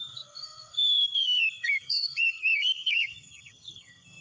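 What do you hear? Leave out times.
Oriental magpie-robin singing.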